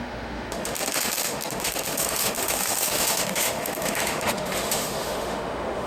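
Crackling and popping from food frying in a pan on the stove. It is dense for a few seconds from about half a second in, then thins to scattered pops.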